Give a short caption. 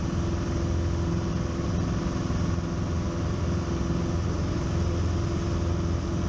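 Single-engine light aircraft's piston engine and propeller running steadily in cruise flight, heard from inside the cabin: a constant, even drone with no change in pitch.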